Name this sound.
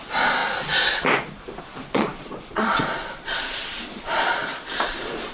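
breathing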